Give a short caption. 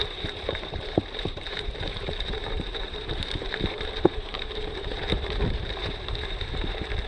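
Mountain bike climbing slowly on a gravel road: tyres crunching over the loose surface.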